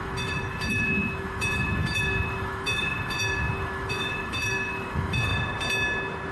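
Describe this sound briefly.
Classic electric warning bell of an AŽD Praha level crossing ringing in a fast, even series of strikes while the crossing is activated for an approaching train.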